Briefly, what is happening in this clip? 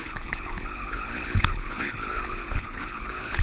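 KTM dirt bike engine running under varying throttle as it rides a rough trail, with repeated knocks and jolts from the bumps and wind buffeting the camera microphone.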